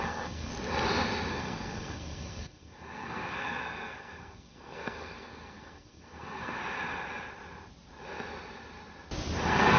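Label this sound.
breathing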